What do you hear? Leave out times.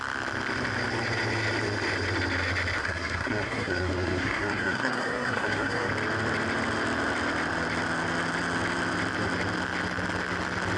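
Haynes Roadster kit car's 1.8-litre engine heard onboard at track speed.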